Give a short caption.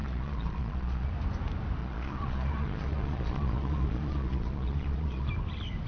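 Park ambience: small birds chirping in short scattered calls over a steady low rumble, with faint voices of passers-by.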